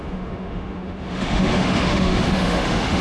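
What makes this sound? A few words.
engine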